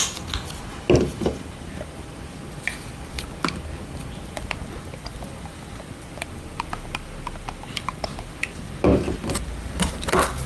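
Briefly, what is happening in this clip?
A plastic spoon stirring and scraping coarse milk salt mixed with sunflower oil in a clear plastic tub. A few separate clicks and knocks come first.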